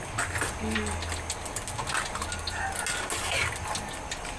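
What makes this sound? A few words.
frying oil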